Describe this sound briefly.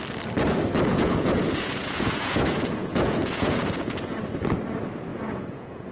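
Heron Cake 456 firework cake box (a 178-shot compound cake, up to 30 mm calibre) firing in a continuous sequence: shot after shot of aerial bursts with dense crackle between them.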